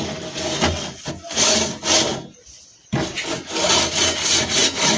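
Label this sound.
scraping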